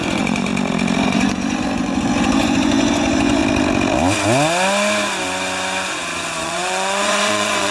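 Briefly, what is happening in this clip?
Two-stroke chainsaw powerhead driving an Izhtekhmash ice-auger attachment. It has just started and runs at low speed.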